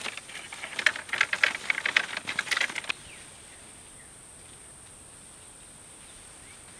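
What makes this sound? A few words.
plastic tarp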